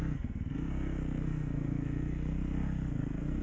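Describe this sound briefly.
KTM dirt bike engine running at low speed on a rocky trail.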